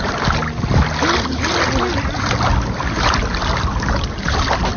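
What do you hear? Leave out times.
Lake water lapping and splashing against a kayak's hull, with a steady low rumble of wind on the microphone.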